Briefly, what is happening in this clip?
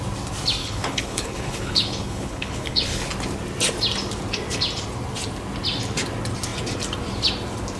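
Small birds chirping.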